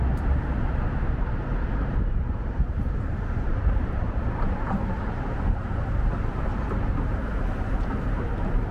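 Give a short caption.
Steady city street traffic: cars running past in a continuous wash of engine and tyre noise with a constant low rumble.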